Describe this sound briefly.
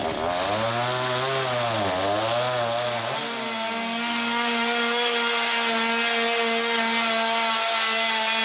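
Gasoline chainsaw cutting into a log wall to trim a window opening. For most of the stretch the engine note swings up and down over and over, as the saw works into the wood and eases off.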